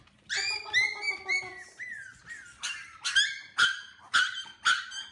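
Four-week-old Alaskan Klee Kai–Shiba Inu puppies whining and yelping in high-pitched cries. The cries start about half a second in and turn into a run of sharp yelps, about two a second, in the second half.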